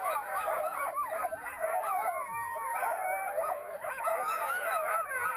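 A chorus of many sled dogs yelping and howling at once, their high, overlapping calls running on without a break.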